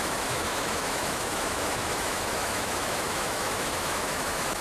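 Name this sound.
charcoal grill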